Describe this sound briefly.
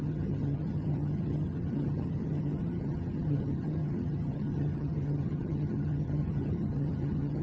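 Boeing 737-800 in flight, heard inside the cabin by the wing: a steady, loud rumble of its CFM56-7B turbofan engines and airflow, with a faint high steady whine above it.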